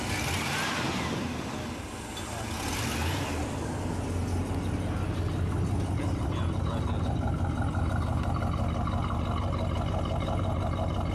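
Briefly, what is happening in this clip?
1968 Oldsmobile 442's Rocket 400 V8 running, heard through its trumpet exhaust.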